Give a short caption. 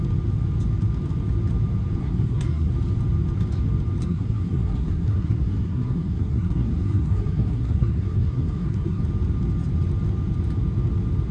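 Cabin noise inside a Boeing 777-300ER on approach: a steady deep rumble of airflow and its GE90 engines, with a thin, even whine above it.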